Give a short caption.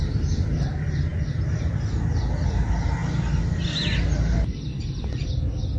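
Wind rumbling on the microphone under birds chirping.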